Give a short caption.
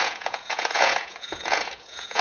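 Fingers scraping and scooping coarse masato (granite grit) off the top of a small terracotta pot.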